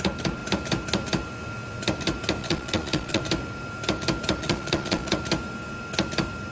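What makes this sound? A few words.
CNC cutting machine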